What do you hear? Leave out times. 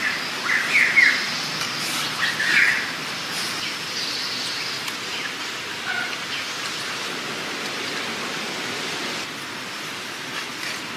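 Birds calling.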